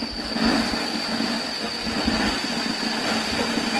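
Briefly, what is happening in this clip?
A flock of young chickens peeping.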